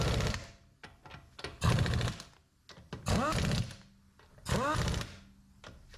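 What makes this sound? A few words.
impact wrench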